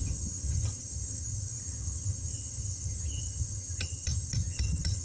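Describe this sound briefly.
Metal tent stakes being driven into the forest floor with the back of an axe head.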